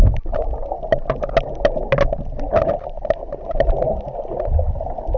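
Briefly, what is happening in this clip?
Underwater sound through an action camera's microphone while snorkeling: muffled rushing and gurgling of moving water with a low rumble, dotted with many sharp clicks.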